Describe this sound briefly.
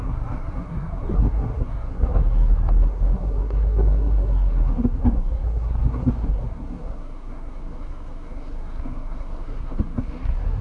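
Low, steady engine and road rumble of a car heard from inside its cabin as it rolls slowly, with scattered small clicks and knocks.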